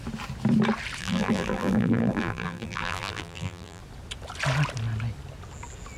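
Shallow muddy water splashing and sloshing as a person steps through it and gropes in it with both hands, in several separate bursts.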